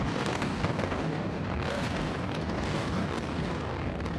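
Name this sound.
building implosion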